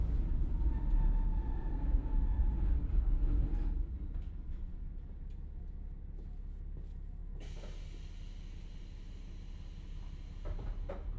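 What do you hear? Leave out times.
KiHa 47 diesel railcar with a Komatsu engine slowing to a stop, heard from inside the car.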